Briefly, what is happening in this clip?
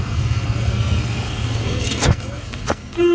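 A car horn sounds in four short beeps, in two quick pairs, over the steady low rumble of a car and the traffic around it. Voices are heard later on.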